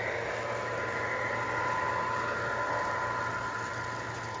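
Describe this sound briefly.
G-scale model diesel locomotive and freight cars running along a garden railway track: a steady electric motor and gear whine with the rolling of wheels on rail.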